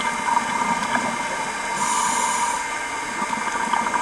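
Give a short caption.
Scuba diver breathing through a regulator underwater.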